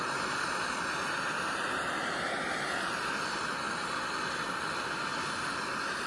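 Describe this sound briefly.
Hand-held gas torch burning with a steady hiss while it heats an oxalic acid vaporizer pipe. The sound wavers as the flame is swept over the pipe.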